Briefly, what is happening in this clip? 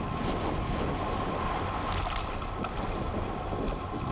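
A cross bike being ridden on a road: steady wind noise and tyre-and-road rumble with a constant tone, and a few sharp rattling knocks from the bike over bumps.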